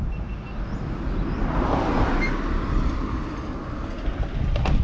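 Wind rumbling on an action camera's microphone as a bicycle rolls slowly along a street, with a rising and falling hiss about two seconds in and a few sharp clicks near the end.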